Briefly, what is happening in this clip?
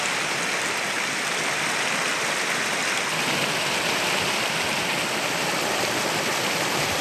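Muddy floodwater rushing and spilling over a low earth ledge: a loud, steady, unbroken rush of churning water.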